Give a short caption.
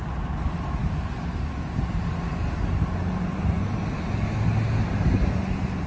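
Distant rumble of a CSX double-stack intermodal freight train moving away down the track.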